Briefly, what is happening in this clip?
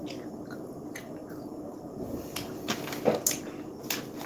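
A child chewing candy close to the microphone.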